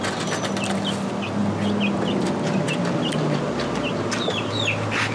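Chickens clucking low and steadily, with short high chirps scattered throughout.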